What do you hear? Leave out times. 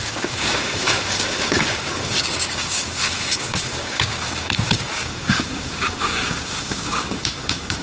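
Rough stones being set down and pressed into wet mud: irregular sharp clacks and knocks of rock on rock, a dozen or so scattered through, some in quick runs of two or three.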